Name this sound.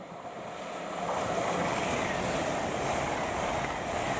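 train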